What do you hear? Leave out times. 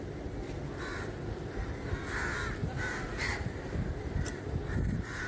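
A flock of crows cawing again and again, calls overlapping, over steady street rumble.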